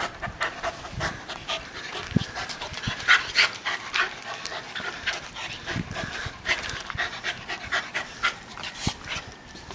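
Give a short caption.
A dog panting hard while it plays, over frequent short scuffs and clicks.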